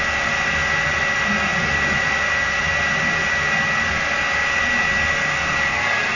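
Hair dryer blowing steadily with a high whine while hair is blow-dried upward for volume for a quiff. It is switched off abruptly at the very end.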